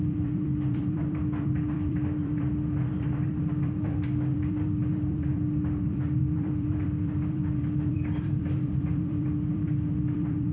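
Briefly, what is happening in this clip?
Forge furnace and its electric motor running with a steady hum over a low rumble, with light clinks of steel bar pieces being handled.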